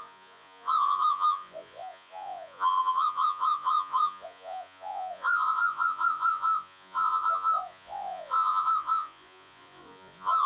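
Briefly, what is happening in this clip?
Zebra dove (perkutut) singing: repeated short phrases of rapid staccato coos, each a quick run of high notes with lower sliding notes.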